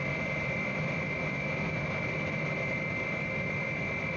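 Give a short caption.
Airbus A320's IAE V2500 turbofan engines running at taxi idle.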